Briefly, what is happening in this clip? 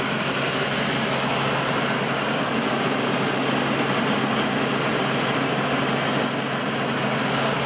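Helicopter engine and rotor running steadily in cruise flight: a constant drone with a steady low hum underneath.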